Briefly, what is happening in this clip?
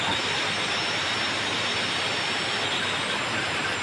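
A DJ sound-box speaker wall playing at competition volume: a loud, steady, dense roar with no clear beat or tune.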